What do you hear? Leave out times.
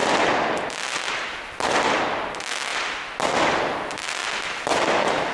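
Weco Sky Artist 19-shot firework battery firing.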